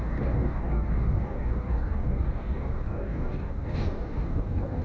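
Heavy truck's diesel engine running steadily as the truck drives along a rough dirt track, heard from inside the cab as a low rumble with road noise. A faint click about four seconds in.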